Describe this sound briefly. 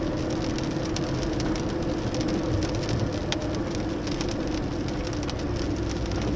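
Inside a Mercedes car driving on a wet road in the rain: a steady drone of engine and tyres, with scattered sharp ticks of raindrops striking the windscreen and body.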